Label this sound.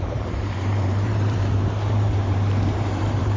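ambient noise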